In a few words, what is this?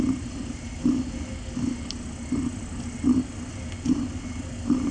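cat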